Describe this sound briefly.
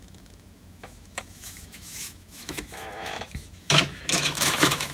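A few light plastic clicks.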